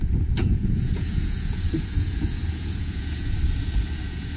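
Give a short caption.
Chevrolet Silverado 2500 pickup's engine idling steadily and smoothly, with no roughness.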